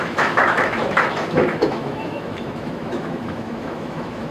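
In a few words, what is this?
room ambience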